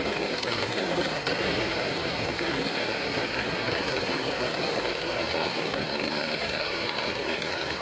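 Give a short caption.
Onboard sound of a Buell 1125R's V-twin engine running at a steady road speed, mixed with constant wind rush over the bike-mounted camera; the engine note drifts slightly up and down.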